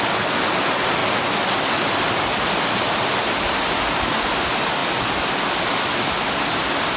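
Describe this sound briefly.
Waterfall: water rushing steadily in an even, unbroken hiss.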